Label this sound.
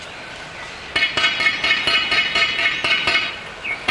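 hammer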